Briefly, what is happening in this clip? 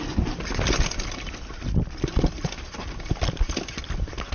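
Mountain bike descending fast: the frame and parts rattle and clatter over rough forest trail.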